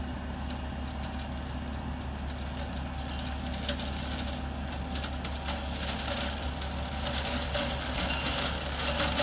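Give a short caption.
Fendt 716 Vario tractor's six-cylinder engine running steadily under load while the McConnell 8085tt flail hedge cutter's head shreds hedge branches.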